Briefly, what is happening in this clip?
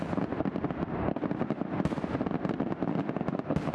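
Daytime aerial fireworks barrage: a dense, continuous crackle of exploding firecrackers and shells.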